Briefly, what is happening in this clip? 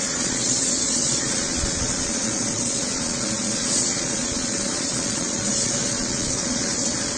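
Compressed-air gravity-feed spray gun hissing steadily as it sprays paint onto a car body, over a steady faint hum.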